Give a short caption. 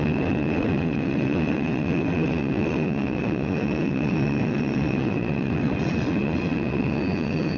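Freight train cars rolling past.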